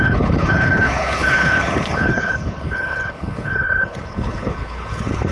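Wheel loader's back-up alarm beeping at an even pace, about every three-quarters of a second, six beeps that stop about three and a half seconds in, over the low rumble of the machine's engine running.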